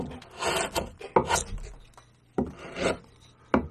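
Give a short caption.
Hand carving gouge slicing into cottonwood bark: a run of short, crisp paring cuts in quick clusters, with brief pauses between.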